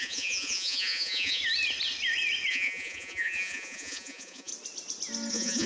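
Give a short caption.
Small birds chirping and twittering, many short calls overlapping in an outdoor birdsong ambience.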